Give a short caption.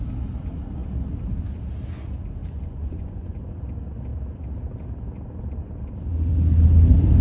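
Car driving on city streets: a steady low rumble of engine and road noise.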